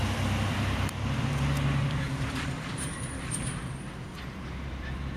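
Fire engine's diesel engine running as the truck drives off, the sound fading as it pulls away.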